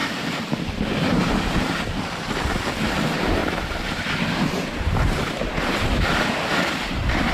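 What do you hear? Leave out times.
Wind buffeting the microphone at speed down a ski slope, mixed with the steady hiss and scrape of edges carving snow, with a few sharper scrapes or bumps.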